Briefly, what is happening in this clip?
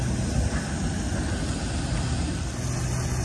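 Steady low outdoor rumble.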